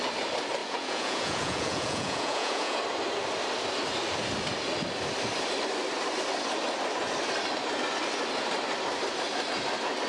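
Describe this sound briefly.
Freight cars of a long Burlington Northern train rolling past at close range: a steady, loud rush of steel wheels on the rails.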